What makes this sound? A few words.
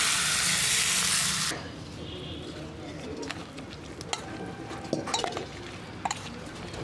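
sizzling oil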